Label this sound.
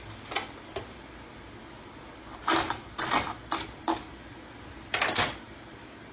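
kitchen tongs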